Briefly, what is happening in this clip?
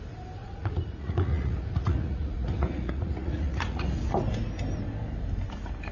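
Scattered light clicks, taps and knocks of a plastic toy monster truck being handled and turned over in the hands, with soft low bumps from the handling.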